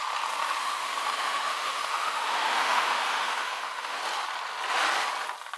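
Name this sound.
gravel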